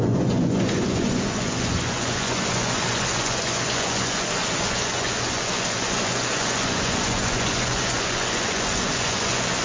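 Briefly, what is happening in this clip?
Steady rain-like hiss.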